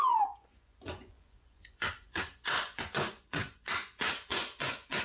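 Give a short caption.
Plastic film lid of a microwave ready-meal tray being stabbed through again and again to vent it.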